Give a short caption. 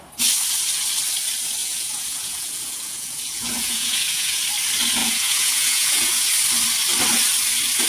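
Raw green mango pieces hitting hot mustard oil in a metal kadhai.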